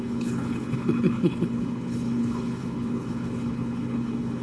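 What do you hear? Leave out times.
Steady low machine hum from kitchen equipment, holding an even pitch without change.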